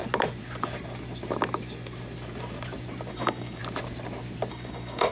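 Flathead screwdriver tip scraping and clicking against the rim of a plastic clip-in trim cover as it is pried, a few small scattered clicks, then one sharp snap near the end as the cover pops loose.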